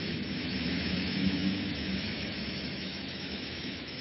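Steady background hiss of an old lecture recording, with a faint low hum.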